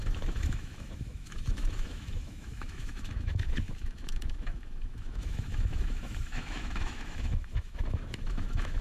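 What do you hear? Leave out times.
Mountain bike descending a rocky forest trail at speed: a heavy rumble of wind buffeting the microphone.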